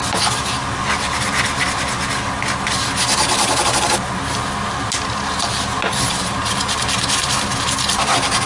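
A wooden slicker rubbed quickly back and forth along the edge of a strip of leather, burnishing the edge, in several bouts of strokes. A few sharp clicks come between the bouts, the loudest about five and a half seconds in.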